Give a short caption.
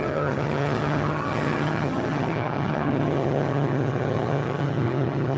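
IMCA Modified dirt-track race cars' V8 engines running hard around the oval, their pitch rising and falling as cars pass, with voices over them.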